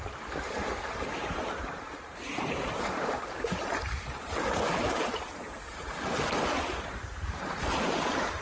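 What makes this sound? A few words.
waves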